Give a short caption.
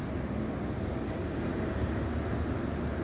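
The DDB1 diesel train's locomotive section running with a steady diesel throb at standstill.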